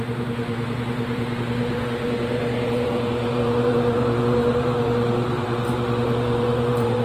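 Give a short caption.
Steady mechanical hum.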